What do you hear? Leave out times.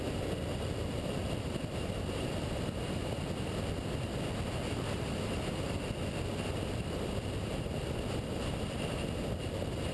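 Steady wind rush over an outside-mounted camera, mixed with the drone of a 2007 Shelby GT500's supercharged 5.4-litre V8 cruising at speed on a straight.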